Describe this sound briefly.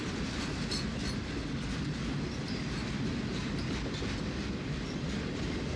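Freight cars of a windmill-component train rolling steadily past: a continuous rumble with the clickety-clack of wheels over the rail joints, and a few faint high squeals.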